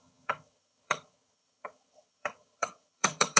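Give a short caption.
Pen or stylus tapping against a touchscreen whiteboard while handwriting.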